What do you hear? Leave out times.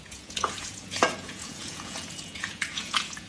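Hand squishing chicken pieces in a thick yogurt-and-spice marinade in a metal kadai.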